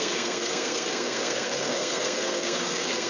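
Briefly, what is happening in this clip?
Top-loading washing machine filling: a steady rush of water pouring into the drum of clothes.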